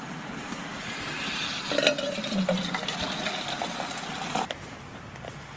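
Hot water poured from an enamel kettle into a tin can, hissing and splashing, with a short steady ringing tone as the can fills. It cuts off suddenly about four seconds in, followed by a few faint clicks of a manual can opener working around the rim of a can.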